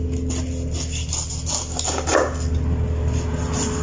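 Large kitchen knife cutting the tough skin off a whole pineapple on a wooden chopping board: a series of short crunching, scraping cuts, the loudest about two and a half seconds in, over a steady low hum.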